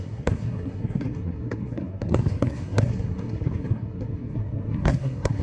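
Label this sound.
fireworks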